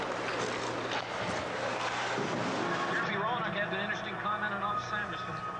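Hockey skates scraping and carving on rink ice, with a few sharp clacks. About halfway through, the sound changes to a quieter room with a faint voice.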